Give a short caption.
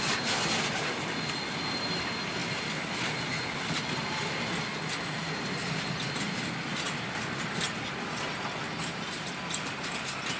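DD17 class 4-6-4T tank steam locomotive 1051 running past with its train.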